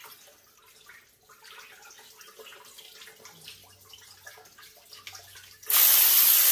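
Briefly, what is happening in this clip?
Steady, loud high hiss of compressed air from a pneumatic tool, run while undoing water pump bolts.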